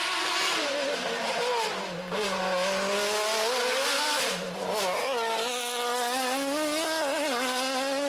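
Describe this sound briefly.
Radical SR4 sports-prototype race car engine at high revs through slalom chicanes. The engine note climbs and drops again and again as the car accelerates and brakes between the cones.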